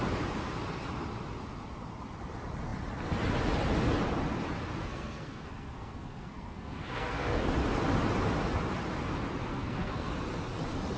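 Rushing noise that swells and eases in slow surges about every four seconds.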